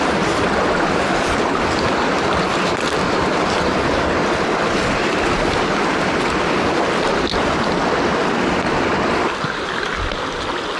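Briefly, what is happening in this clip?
Shallow rocky stream running.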